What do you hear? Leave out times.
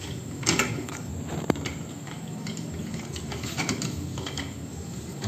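Scattered light clicks and taps, at irregular intervals, of a stainless steel wire sink basket and its plastic clamp being handled and fitted around a faucet's neck.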